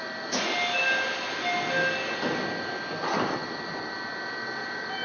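Commuter train's doors closing: a hiss of air and a door chime of short tones, then the doors shut with a thud about three seconds in, over a steady high electrical whine.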